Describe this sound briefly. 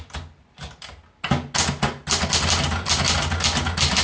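Triumph Tippa portable manual typewriter. First come softer, scattered clicks as paper is fed in.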